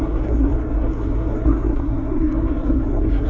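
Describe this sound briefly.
Kaabo Wolf King GT electric scooter's hub motors whining at a steady pitch while cruising.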